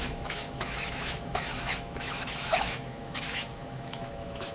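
Fat-tipped marker scratching across black paper, a quick run of short and longer strokes as a tag is written. Faint.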